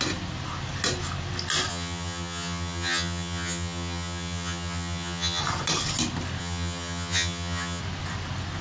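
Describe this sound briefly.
A ladle stirring crab soup in an aluminium pot, knocking and scraping against the pot's sides and the crab shells in irregular clinks, about a dozen in all.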